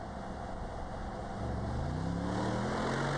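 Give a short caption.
Mercedes-AMG G 63's twin-turbo V8 running in a string of cut-together shots: a steady low drone.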